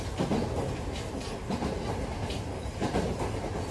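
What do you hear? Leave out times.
Commuter train running along the line, heard from inside the passenger car: a steady rumble of wheels on the rails with the clickety-clack of rail joints passing under the car.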